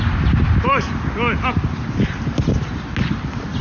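A soccer ball kicked hard on grass, one sharp thud about three seconds in, with a few lighter knocks before it. Short, high-pitched voices call out in the distance about a second in.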